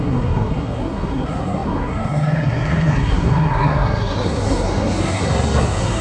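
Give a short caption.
Street traffic: a vehicle engine running with a steady low drone under a general hum of road noise.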